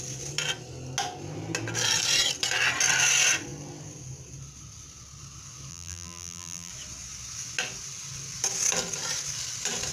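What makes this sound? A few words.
frying onions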